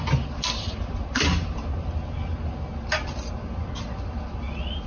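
Ceiling fan blades snapping into place on the motor housing: three sharp clicks, the loudest about one and a half seconds in, over a low steady rumble.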